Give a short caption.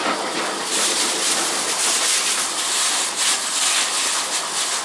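Plastic-gloved hands mixing food in a stainless steel bowl.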